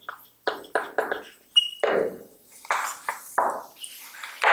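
Dry-erase marker squeaking and scratching on a whiteboard while writing: about a dozen short, uneven strokes, some with a brief thin squeak, the loudest near the end.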